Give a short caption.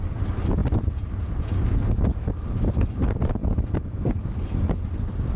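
Wind buffeting the microphone of a camera mounted on a moving vehicle's roof: a heavy low rumble with irregular gusts, over the vehicle's running noise.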